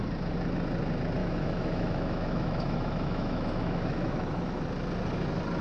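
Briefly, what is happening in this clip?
Case IH Farmall 95C tractor's diesel engine idling steadily, with a few sharp metallic clicks as the loader and cab door are handled.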